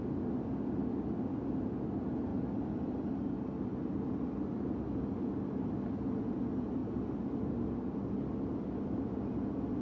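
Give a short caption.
JCB backhoe loader's diesel engine running steadily close by as it works its bucket in the floodwater, with the rushing water under it.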